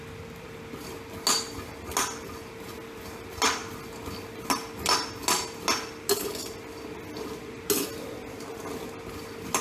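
Steel spoon scraping and knocking against a black wok while stirring dry-roasting peanuts, about a dozen sharp, irregular metallic clacks, several close together in the middle.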